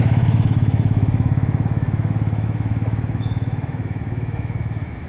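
Engine running with a fast, low throb, loudest at first, fading away and dropping off sharply about five seconds in.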